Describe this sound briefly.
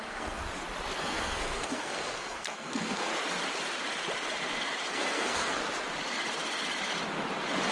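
Small waves lapping in shallow sea water, with wind on the microphone.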